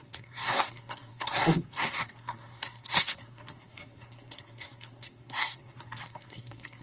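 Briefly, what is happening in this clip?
Close-up eating sounds of jjajangmyeon: noodles slurped in short, loud bursts at irregular intervals, with chewing between them.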